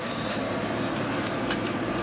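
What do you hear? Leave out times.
Steady background rumble and hiss.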